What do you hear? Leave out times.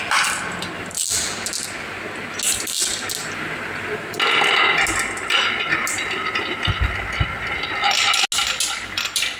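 Marbles clicking and rolling along a wooden marble run's wavy tracks and spiral, in scattered clacks and clinks.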